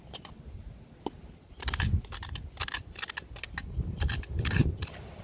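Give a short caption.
Crisp scraping and crunching strokes of food being worked by hand.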